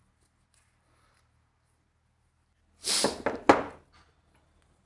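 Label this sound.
laugh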